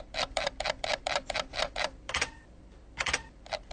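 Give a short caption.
Computer keyboard keys clicking as someone types, in quick irregular runs, with a few louder single clicks in between.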